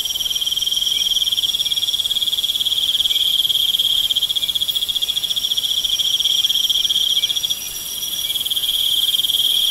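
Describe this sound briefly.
A steady, high-pitched chirring insect chorus, like crickets, in several overlapping shrill tones that swell and fade in stretches.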